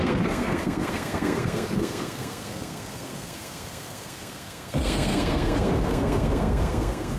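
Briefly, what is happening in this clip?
Steady rain with several rolls of thunder that swell and fade.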